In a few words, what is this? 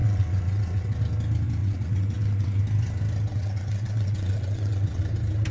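car engine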